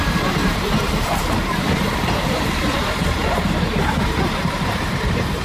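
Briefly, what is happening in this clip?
Electric passenger train running past a station platform, a steady rumble with people's voices around it.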